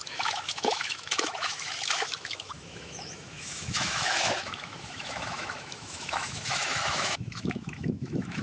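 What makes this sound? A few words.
water splashing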